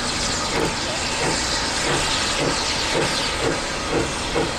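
Distant Lancashire & Yorkshire Railway Class 21 'Pug' 0-4-0 saddle tank steam locomotive working a short goods train: its chimney exhaust beats at about two a second, quickening slightly as it gets under way, over a steady hiss of steam.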